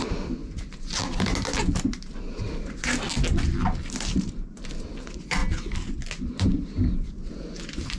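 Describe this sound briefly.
Handlebar bar tape being peeled and unwound off drop bars, a tearing, crinkling sound in uneven spurts.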